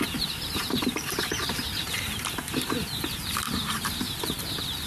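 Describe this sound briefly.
Domestic chicks peeping continuously, many short high cheeps each dropping in pitch, with scattered light clicks and rustles of a plastic mesh net being handled.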